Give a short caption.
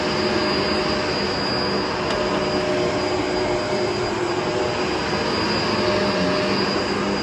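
Bissell MultiClean upright vacuum cleaner running steadily as it is pushed over carpet: a constant motor hum with a thin high whine above it.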